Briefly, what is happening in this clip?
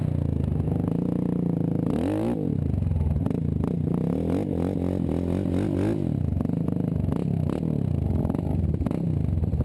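Yamaha Raptor ATV's single-cylinder engine running under throttle, its pitch rising and falling again and again as the rider revs up and backs off.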